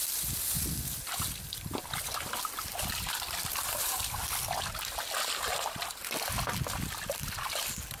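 Bare feet wading and squelching through shallow muddy water, with splashing and sloshing and scattered crackles of dry straw underfoot.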